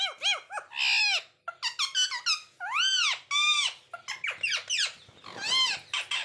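Caged pet parrots calling: a quick run of short, high, arching squawks, one after another with brief gaps between them.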